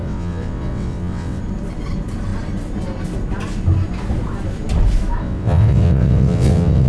refrath, lustheide, supermarkt
mittags, betrieb an kasse im supermarkt
soundmap nrw - social ambiences - sound in public spaces - in & outdoor nearfield recordings